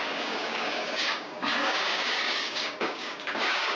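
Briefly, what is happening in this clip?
A brush spreading Laticrete liquid waterproofing membrane over fiberglass mesh tape on the backer-board wall: rough scraping strokes.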